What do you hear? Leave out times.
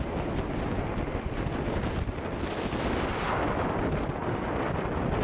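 Wind buffeting the microphone on a fast-moving boat, over a steady rush of engine and water noise.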